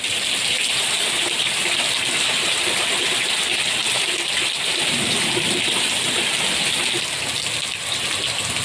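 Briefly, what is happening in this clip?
Heavy rain falling on ground and roofs, a steady hiss with small patters of drops.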